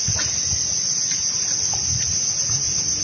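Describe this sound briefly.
Steady high-pitched insect chorus, like cicadas or crickets.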